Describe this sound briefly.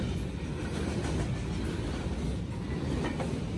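Freight train of container flat wagons passing close by: a steady heavy rumble of steel wheels on the rails, with occasional clacks as the wheels cross the rail joints.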